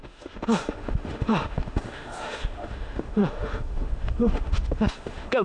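Footsteps scrambling up a steep dirt path, with many short knocks and bumps on the camera and a low rumble underneath. Several brief wordless voice sounds from the climbers come in between.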